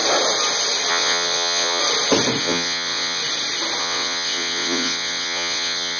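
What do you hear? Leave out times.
Water running steadily from a tap into a bottle, filling it with the rest of the water for a homemade electrolyte drink.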